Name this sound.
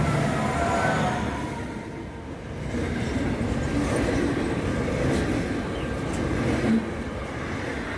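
freight train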